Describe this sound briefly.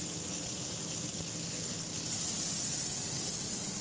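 Corn curl extrusion line machinery running steadily, a constant high-pitched hiss or whine over a machine hum.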